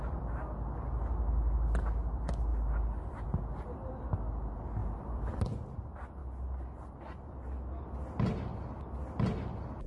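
Football taps lightly a few times as it is juggled at the feet, then is struck hard about five and a half seconds in with a sharp thud. Near the end come three duller knocks as the ball hits the hoop's arched backstop, over a steady low rumble.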